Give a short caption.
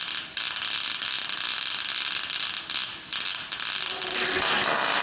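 MAG welding arc crackling and hissing steadily.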